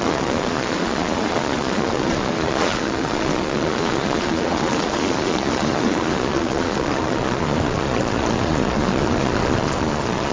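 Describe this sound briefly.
Fast river current rushing over rocks close by: a steady, even rush of water.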